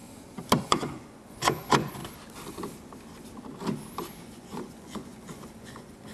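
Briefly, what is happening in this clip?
Phillips screws being started by hand through a plastic saddlebag-lid base piece into a speaker grill: irregular clicks and taps of hard plastic with rubbing in between, and a few sharper knocks.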